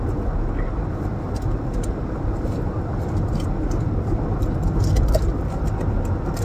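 Steady low rumble inside a car cabin, with sharp crackles of a clear plastic clamshell salad container being pried open, thickest near the end.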